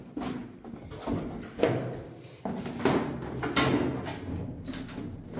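Irregular scuffs, rustles and knocks of people moving through a narrow doorway on foot, with the camera brushing close against the door frame. The loudest knocks come about one and a half, two and a half and three and a half seconds in.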